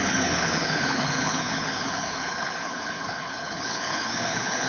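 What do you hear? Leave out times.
Off-road 4x4 engine revving up and easing off in several long waves under load, working to free a UAZ stuck in a flooded mud hole.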